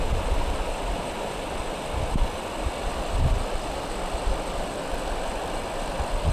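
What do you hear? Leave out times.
Wind buffeting the microphone in irregular low gusts over the steady rush of a fast-flowing river's current.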